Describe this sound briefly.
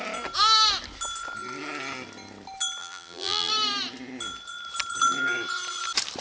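A flock of sheep and lambs bleating, about eight calls one after another, with the ringing of bells worn by the flock.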